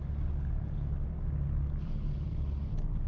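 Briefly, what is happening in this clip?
Steady low rumble of wind on the microphone of a moving bicycle, over street traffic noise.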